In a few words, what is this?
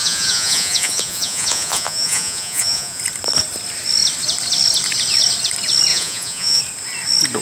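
insects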